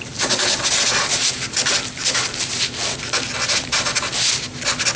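A pen drawing on paper, faint scratching in quick, irregular strokes.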